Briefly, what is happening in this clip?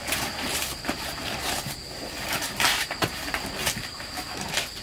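Water buffalo tearing at and chewing fresh banana leaves.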